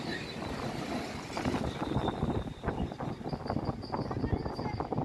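Freight train of tank wagons rolling past close by: a steady rumble of wheels on the rails, broken by many quick clicks and knocks.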